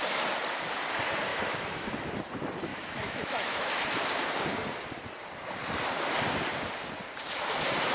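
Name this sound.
waves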